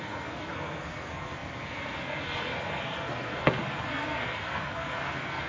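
Jet airliner's engines running steadily as it moves along the runway, a constant noise at a distance. A single sharp click about three and a half seconds in.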